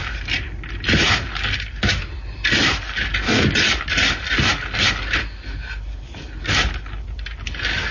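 Hands rubbing and fluffing cooked bulgur grains in a large bowl, working it loose like couscous: irregular soft scraping and rustling strokes, several a second, with a few light clicks.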